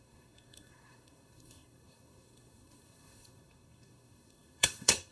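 Two sharp metallic clanks in quick succession near the end, with a brief ring: a small stainless steel bowl knocking as it is put down among steel plates after greens are served from it.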